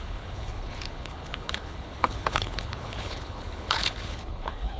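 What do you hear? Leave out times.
Dry twigs snapping off a dead branch as it is handled and trimmed by hand: a dozen or so short, sharp cracks at irregular intervals over a low rumble.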